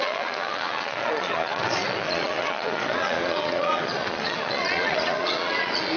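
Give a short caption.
Basketball dribbling and bouncing on a hardwood gym floor during play, heard through continuous spectator chatter and crowd noise that echoes in a large gym.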